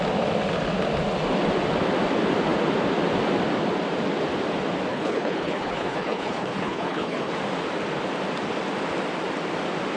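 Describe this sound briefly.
Steady rush of flowing river water, an even roar with no rhythm.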